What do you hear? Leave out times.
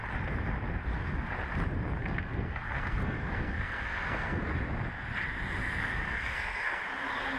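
Wind buffeting a head-mounted action camera's microphone as the wearer skates, a loud, steady rushing with an uneven low rumble, mixed with the hiss of ice skate blades on the ice.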